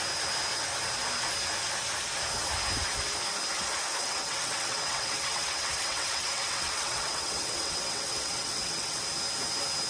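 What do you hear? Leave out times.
A dog howls briefly, the pitch falling.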